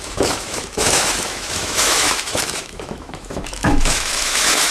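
Tissue paper rustling and crinkling as it is pulled out of a gift bag, with a sharp louder crackle a little before four seconds in.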